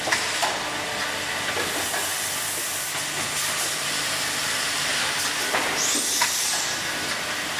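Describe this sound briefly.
Woodworking panel line with a Biesse RBO through-feed drilling machine running.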